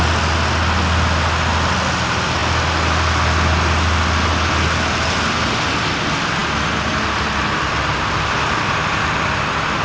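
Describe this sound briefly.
Diesel engine of a wheel loader working on a road construction site: a steady low drone that shifts in pitch as the machine moves.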